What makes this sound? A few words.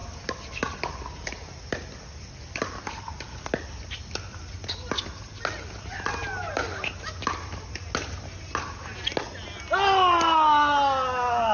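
pickleball paddle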